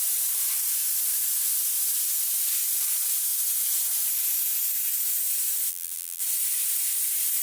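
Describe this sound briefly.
Laser cutting head's assist gas jetting through the nozzle as it cuts sheet steel: a loud, steady hiss.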